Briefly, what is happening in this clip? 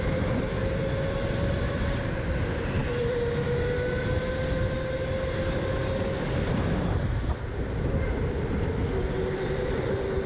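Electric go-kart's motor whining steadily as the kart laps, its pitch slowly rising and falling with speed, over a heavy rumble of tires and wind.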